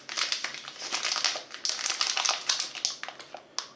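Soft plastic film packaging of a moist toilet paper pack crinkling irregularly as it is handled and turned over in the hands, thinning out toward the end with one sharper crackle just before it stops.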